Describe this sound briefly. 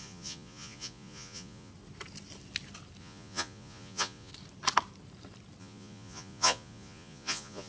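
Green slime being pressed and kneaded by hand, giving irregular wet clicks and pops, some much louder than others.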